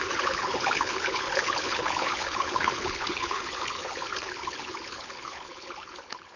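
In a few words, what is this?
creek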